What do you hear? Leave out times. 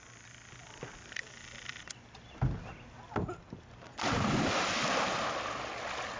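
A person jumping off a wooden dock into a lake: a thump on the boards.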